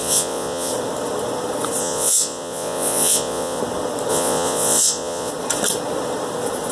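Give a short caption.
Pokémon trading cards being flipped through by hand, each card slid off the front of the stack and onto the back with a short, sharp snap.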